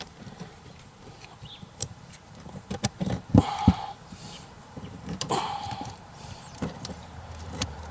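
Handling noise from fitting a plastic cartridge bilge pump (Attwood Tsunami T500) down into a boat's bilge. Scattered clicks, knocks and scrapes, with two sharp knocks about three and a half seconds in.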